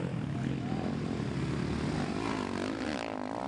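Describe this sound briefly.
Several motocross bikes racing together, their engines revving up and down as the riders throttle on and off over the jumps, the pitches overlapping and rising and falling.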